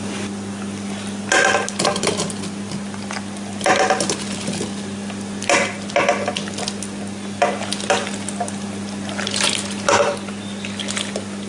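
Glass bowl knocking and scraping against a nonstick pot as chopped strawberries are tipped and scraped into it, in short clusters of sharp clinks about every two seconds. A steady low hum runs underneath.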